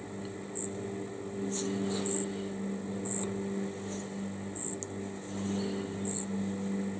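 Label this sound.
electrical hum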